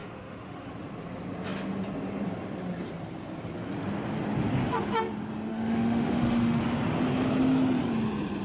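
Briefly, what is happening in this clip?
Garbage truck working the street: scattered clanks and knocks over a steady rumble.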